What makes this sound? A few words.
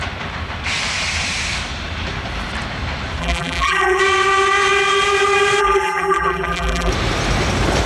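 steam locomotive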